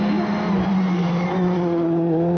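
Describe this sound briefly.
Rally car engine running hard at steady high revs through a bend.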